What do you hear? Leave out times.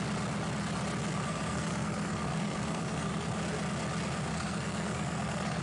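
CAC Boomerang fighter's Pratt & Whitney Twin Wasp radial engine idling steadily after start-up, a deep even running note with a thin high whine over it.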